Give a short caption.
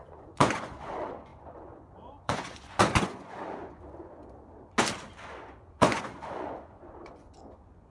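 Shotguns firing at clay targets: about a dozen shots at uneven intervals, some in quick pairs, each trailing off in an echo.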